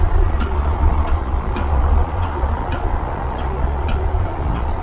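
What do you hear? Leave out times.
Steady, evenly spaced ticking over a low rumble.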